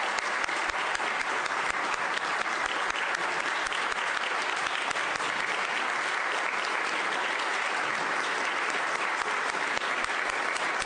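Sustained applause from a roomful of people, many hands clapping in a dense, steady wash.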